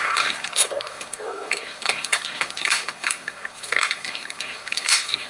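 Plastic back cover of a Huawei Y5 II smartphone being pressed around its edges and snapped onto the phone: a string of sharp, irregular clicks as its clips engage, the loudest about four and a half seconds in.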